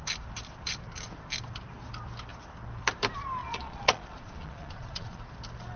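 Socket ratchet clicking as a 13 mm idler-pulley bolt is undone, about three clicks a second, with a few louder metallic knocks around the middle.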